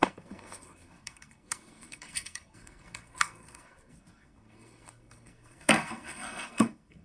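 Scattered light clicks and taps, then a louder, noisy rustle lasting about a second, some five and a half seconds in.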